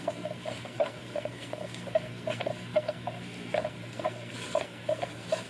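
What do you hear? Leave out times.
Water buffalo grazing.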